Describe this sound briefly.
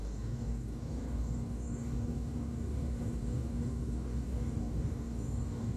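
Cabin sound of a Boeing 717's Rolls-Royce BR715 turbofan engines: a steady low rumble with a high engine whine.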